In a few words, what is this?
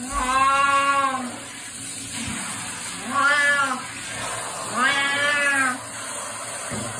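cat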